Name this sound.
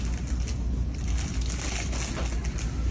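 rustling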